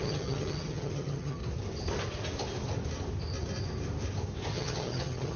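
Pic du Jer cable funicular car running along its rails: a steady loud rumble with a few brief high squeaks from the wheels.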